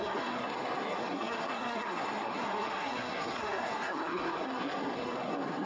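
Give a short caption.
Children's miniature ride-on train running along its track with a steady rumble and clatter of wheels.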